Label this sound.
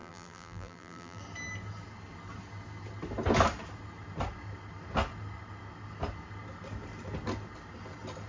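gas stove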